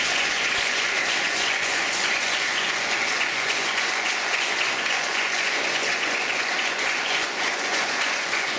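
Audience applause: a steady round of clapping.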